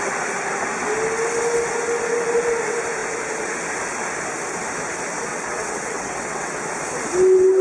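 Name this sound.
steam locomotive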